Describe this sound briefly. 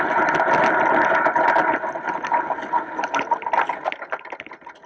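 Bicycle riding over a rough dirt and gravel trail, heard from a handlebar-mounted camera: a steady rushing of tyres on the ground with frequent rattling knocks from the bumps.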